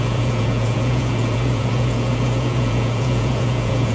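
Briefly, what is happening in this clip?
A kitchen appliance running with a steady, even hum.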